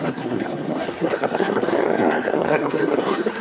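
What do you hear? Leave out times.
A horse cantering on a sand show-jumping arena: a rhythmic run of hoofbeats on the soft footing, swelling and fading as it passes.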